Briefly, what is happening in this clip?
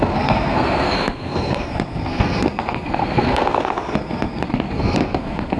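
Fireworks display: a dense run of bangs from bursting aerial shells over continuous crackling.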